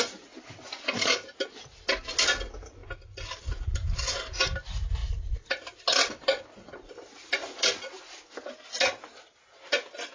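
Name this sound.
metal tools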